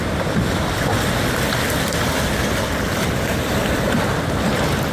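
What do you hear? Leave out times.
The Neckar in flood: fast, high water rushing and churning, with wind buffeting the microphone.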